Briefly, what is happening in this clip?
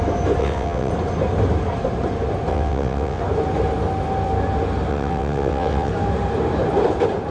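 Hankyu 8000 series electric train running, its Toshiba GTO inverter and traction-motor whine slowly rising in pitch as the train gains speed. Under the whine are the rumble of the wheels on the rails and scattered clicks of rail joints.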